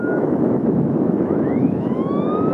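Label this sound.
siren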